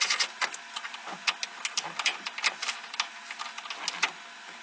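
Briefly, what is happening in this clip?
Irregular metal clicks and rattles as the parking brake handle assembly and its cable end are handled and worked on under the dash of a 1963 Chevy C10 pickup.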